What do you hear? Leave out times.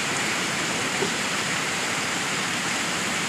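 Steady, even hiss of outdoor background noise, with no distinct sound standing out.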